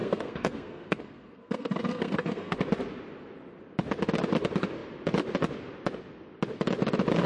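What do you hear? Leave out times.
Daytime aerial fireworks going off in rapid volleys of sharp bangs and crackling reports.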